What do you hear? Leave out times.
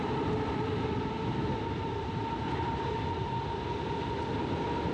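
Wind rushing over a GoPro's microphone and tyre noise from a bicycle rolling on the road, with a steady hum under the rush.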